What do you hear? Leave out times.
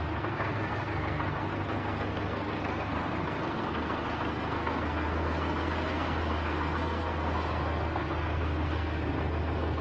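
MTZ-82 tractor's four-cylinder diesel engine idling steadily shortly after a cold start, heard from the driver's seat.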